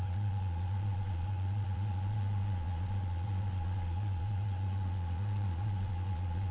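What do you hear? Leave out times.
Mill drill running with a steady motor hum while cutting into a casting.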